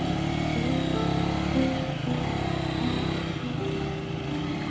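Race GSR 125 motorcycle's 125 cc engine running steadily as the bike pulls away at low speed.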